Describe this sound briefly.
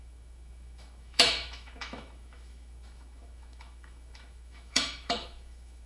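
Sharp metallic clinks of a wrench against the nut and shaft of a lathe handwheel, with brief ringing.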